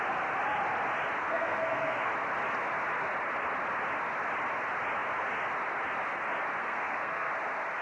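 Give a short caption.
Audience applause from a large crowd, a dense even clapping heard through a muffled old recording that cuts off the high end.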